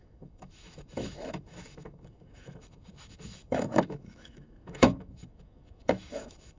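Socket wrench with an extension working on bolts along a truck's radiator support panel: a handful of separate metal clicks and scrapes, the sharpest about four and a half seconds in.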